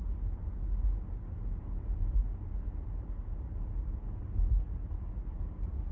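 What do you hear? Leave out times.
Road and engine noise of a moving car heard from inside the cabin: a steady low rumble.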